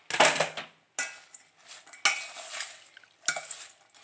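A spoon stirring and scraping crispy fried corn kernels with chopped onion and coriander around a stainless steel bowl, in about four separate strokes.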